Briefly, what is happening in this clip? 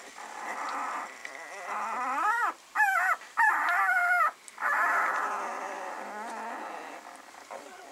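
Litter of nine-day-old Border Collie puppies whimpering and squealing as they crawl over one another: a string of short, high cries that waver up and down in pitch, one after another.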